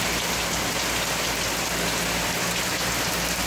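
Heavy rain pouring steadily onto the street and surfaces, with a low steady hum underneath.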